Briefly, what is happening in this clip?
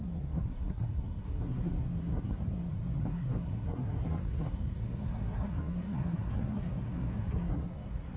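Ford Bronco engine running at a low, fairly steady speed on a rough off-road trail, its pitch shifting now and then with the throttle, with frequent knocks and rattles from the body and suspension over the bumps.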